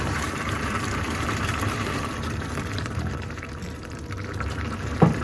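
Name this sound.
frying pan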